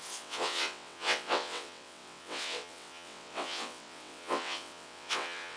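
Footsteps and shuffling on a debris-littered wooden floor: irregular sharp clicks, knocks and scrapes, about one or two a second.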